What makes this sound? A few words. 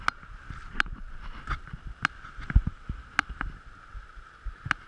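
sea waves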